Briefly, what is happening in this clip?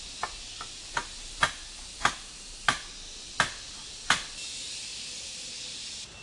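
Machete blade chopping and splitting bamboo.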